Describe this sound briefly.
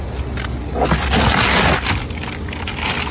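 Protective paper and masking tape being peeled off a new car's inner door panel and crumpled by hand: irregular crinkling and crackling.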